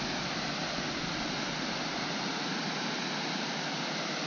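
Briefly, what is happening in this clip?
Steady rushing of a waterfall cascading over rock ledges.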